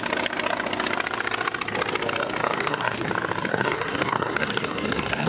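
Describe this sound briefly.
Polikarpov Po-2 (CSS-13) biplane in flight, its five-cylinder radial engine and propeller giving a steady drone with rapid firing pulses.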